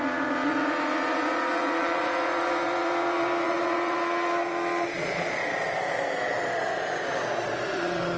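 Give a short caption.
Aston Martin DB9's 5.9-litre V12 with a custom exhaust, run hard on a chassis dyno.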